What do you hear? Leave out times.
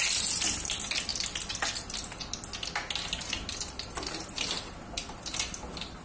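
Hot vegetable oil sizzling and crackling in a frying pan as fried filo rolls are lifted out with metal tongs.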